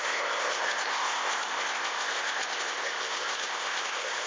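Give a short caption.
Model steam train running on its track: a steady hissing rush with fast, faint clicking of the wheels over the rails.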